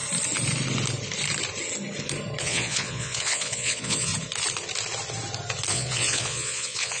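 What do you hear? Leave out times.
Water apple tree leaves rustling and crinkling as a hand pushes through the branches and handles the bud clusters, with irregular sharp crackles and clicks throughout.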